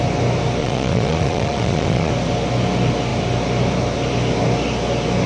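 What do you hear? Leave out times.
Sliding-table panel saw's motor running steadily with an even hum that does not change in pitch.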